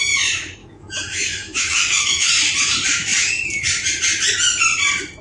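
Pet parrot squawking: a short call at the start, then a long run of harsh, rasping squawks from about half a second in until just before the end.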